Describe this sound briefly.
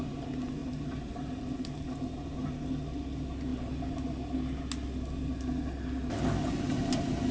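Wood fire crackling and popping in a sheet-metal stove, under a steady hiss and bubble from a large pot simmering on top.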